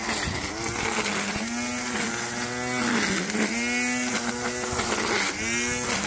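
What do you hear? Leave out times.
A small engine runs steadily.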